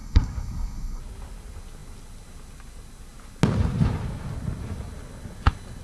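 Aerial firework shells bursting: a sharp boom just after the start, a second loud boom about three and a half seconds in that trails off in a rumbling echo, then two lighter bangs near the end.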